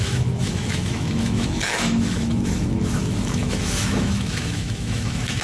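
Bubble wrap rustling and crinkling as it is pulled and peeled off a cardboard box, with a loud crackle about one and a half seconds in and another near the end.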